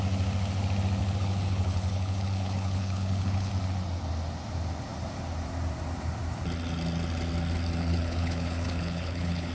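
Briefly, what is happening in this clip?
Farm tractor engines running steadily under load while pulling a weight-transfer sled.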